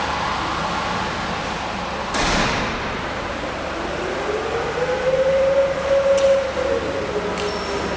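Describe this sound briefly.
Jungheinrich EFG 540k electric forklift driving, its electric drive whining in a tone that rises and falls with speed. A few sharp knocks come along the way.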